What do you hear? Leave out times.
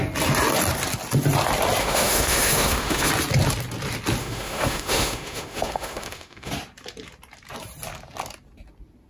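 Parcel packaging crinkling and tearing as it is opened by hand.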